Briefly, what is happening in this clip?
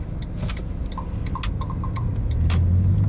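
Car engine heard from inside the cabin, running and pulling away at low speed.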